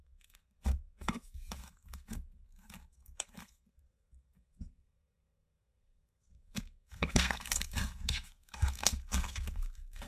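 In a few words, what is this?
slime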